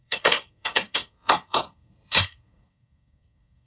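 Allen-Bradley GuardLink guard-locking safety switches clicking as their solenoid locks engage one after another: about eight sharp clicks over roughly two seconds, unevenly spaced. The switches lock little by little because a built-in delay staggers the command from tap to tap to prevent a current surge.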